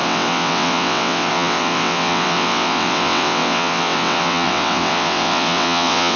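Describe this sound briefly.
Small waterfalls pouring over rock into a pool: a steady, even rush of water.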